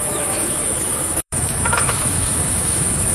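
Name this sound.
insects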